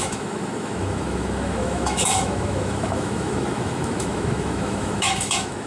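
A metal strainer knocking and clinking against a metal plate a few times as parboiled potato sticks are tipped out onto paper towels: one light clink about half a second in, the loudest about two and a half seconds in, and two close together near the end.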